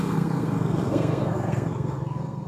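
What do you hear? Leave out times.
A motorcycle approaching and passing close by.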